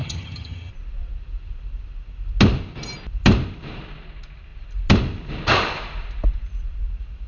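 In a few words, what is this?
rifle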